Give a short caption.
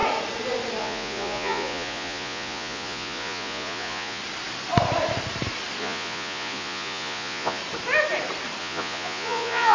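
Indistinct voices of people talking now and then over a steady hiss of background noise.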